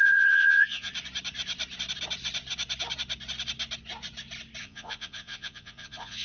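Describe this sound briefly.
Loud whistled calls.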